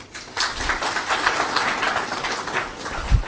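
Applause from a seated crowd of many people clapping their hands. It starts about half a second in and dies away just before the end.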